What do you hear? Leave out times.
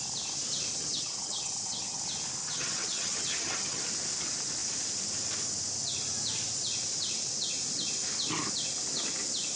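Steady high-pitched drone of insects.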